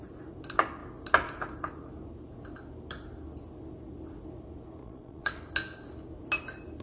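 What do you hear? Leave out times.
A fork clinking and tapping against a ceramic bowl as cooked salmon is flaked apart.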